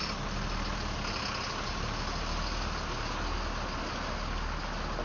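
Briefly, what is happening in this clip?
Mercedes-Benz Axor lorry's diesel engine idling with a steady low hum, under an even hiss.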